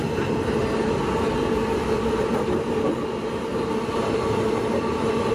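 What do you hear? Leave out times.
A long train of empty iron-ore wagons rolling fast past, a steady loud rumble of wheels on rail with a continuous ringing tone over it.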